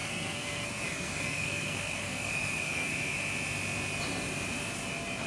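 Plastic recycling pelletizing line running: single screw extruder with water-ring pelletizer, a steady machine drone with a high whine over a low hum.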